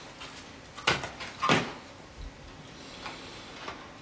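Pieces of a 3D stadium puzzle model being handled and fitted: light clicks and taps, the two sharpest between one and two seconds in.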